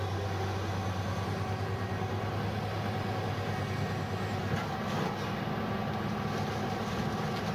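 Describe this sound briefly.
Heavy diesel engine of a Komatsu PC750SE-7 hydraulic excavator running steadily under load as it swings and digs.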